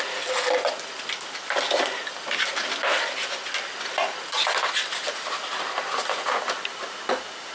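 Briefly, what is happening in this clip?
Scattered small clicks, taps and rustles of hands handling a servo, its plastic plug leads and a foam model airplane's fuselage, with a few sharper knocks among them.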